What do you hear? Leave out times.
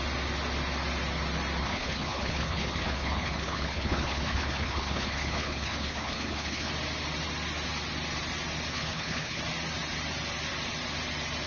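Sawmill band saw cutting lengthwise through a trembesi log: a steady, loud noise of the blade and its drive motor, with a low hum underneath.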